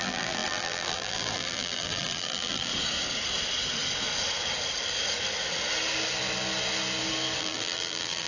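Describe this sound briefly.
SECR P class 0-6-0 tank locomotive No.323 'Bluebell' drawing near and passing at shunting speed.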